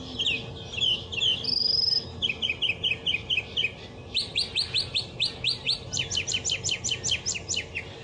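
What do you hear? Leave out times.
Northern mockingbird singing. It runs through a string of different chirped phrases, repeating each one several times in quick succession before switching to the next.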